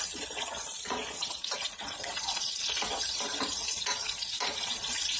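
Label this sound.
frying pork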